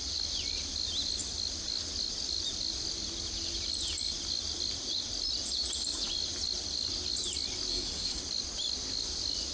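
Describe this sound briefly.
Outdoor insect chorus: a steady, fast-pulsing high trill, with short high bird chirps and small falling calls scattered through it. A low rumble runs underneath.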